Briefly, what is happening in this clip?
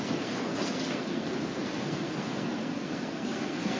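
Freight train of autorack cars rolling past at close range: a steady rail rumble with a continuous, rhythmic clickety-clack of wheels over rail joints.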